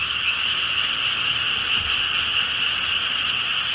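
A dense, steady chorus of frogs calling at night, with one sharp click near the end.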